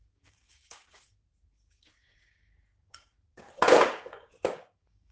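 Rustling and clattering of things being handled on a table, in a few short bursts with sharp clicks. The loudest is a bump and rustle about three and a half seconds in, followed by a click.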